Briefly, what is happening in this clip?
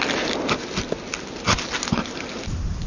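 Metal scraper scraping hardened pine resin and bark from a cut on a pine trunk: faint, scattered crunching scrapes and clicks.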